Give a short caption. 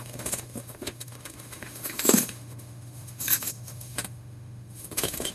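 Hard ceramic pieces and kiln furniture clinking and clattering in several short bursts as they are handled while loading a kiln.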